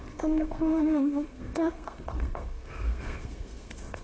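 A child whimpering while crying: short, wavering moans in the voice during the first two seconds, then quieter breathing sounds.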